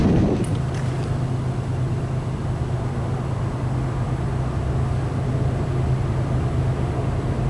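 The last cars of a heavy CSX freight train clattering past on the rails, fading out within the first second. Then a steady low hum with a few held tones.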